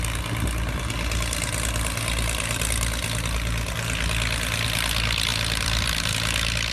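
Two piston engines and propellers of a light twin-engine plane running at high power on the runway, with a steady low drone that grows louder between about four and a half and six and a half seconds in as the plane rolls past.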